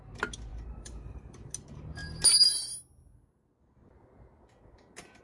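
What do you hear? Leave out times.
Steel spanners clicking and knocking on a propshaft flange bolt.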